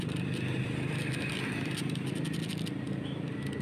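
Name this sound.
vehicle engine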